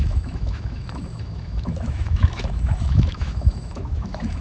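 Small wooden fishing boat on the river: a low, uneven rumble of water and wind against the boat, with scattered small knocks on the hull.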